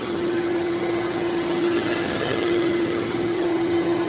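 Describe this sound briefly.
Nilfisk Advance PowerOne 12 upright vacuum switched on.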